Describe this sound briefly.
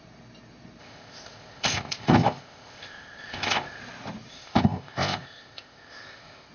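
Irregular knocks, clicks and rattles as a circuit board and a hard plastic housing are handled on a workbench. The board is being fitted back into the case.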